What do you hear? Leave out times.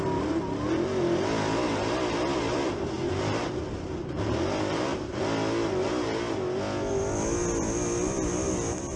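Dirt late model race car's V8 engine at racing speed, heard from inside the cockpit, its revs rising and falling continuously through the laps.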